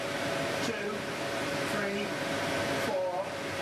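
Steady rushing air from a CO2 laser machine's blowers (air assist and fume extraction) running through a timed burn into an acrylic block, with a faint steady hum.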